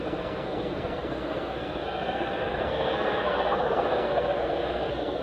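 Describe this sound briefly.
GP38-2 diesel-electric locomotive's EMD 16-cylinder two-stroke engine working flat out as it hauls a heavy train of scrap steel cars toward the listener.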